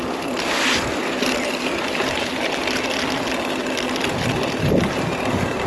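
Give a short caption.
Mountain bike rolling along a road: steady tyre and wind noise on the microphone.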